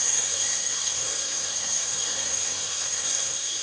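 Blade Nano S2 micro RC helicopter's small electric motors and rotor running in a steady high-pitched whine, the pitch shifting slightly a little over three seconds in.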